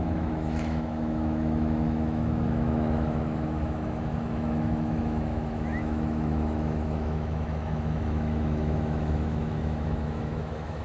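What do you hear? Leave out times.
Steady engine hum with several held tones over a low rumble, unchanging throughout.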